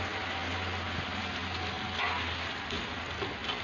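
Chicken and onion filling sizzling steadily in a frying pan, with a low hum that stops about two-thirds of the way through and a light tap just past halfway.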